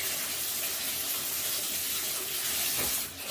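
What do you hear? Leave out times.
Water running steadily from a bathtub faucet into the tub.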